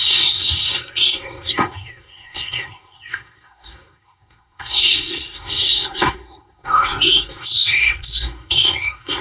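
Dry leaves and twigs on the ground rustling and crackling in short, irregular bursts, with a few faint bird chirps among them.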